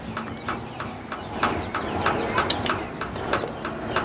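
Quick, regular clicking or tapping, about three clicks a second, over a faint high steady tone.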